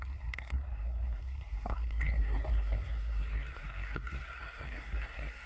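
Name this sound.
underwater water rush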